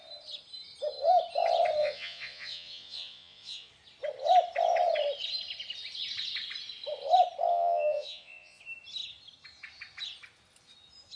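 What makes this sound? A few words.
birds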